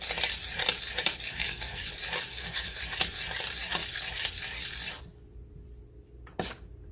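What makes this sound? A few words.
spoon stirring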